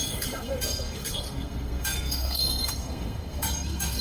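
Irregular metallic clinks, each with a short high ring, about seven in four seconds, over a steady low street rumble.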